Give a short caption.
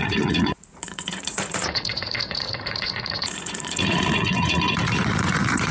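Many marbles rolling and clattering in a continuous rattle along a wooden marble-run track and dropping into the plastic drum of a toy cement mixer truck.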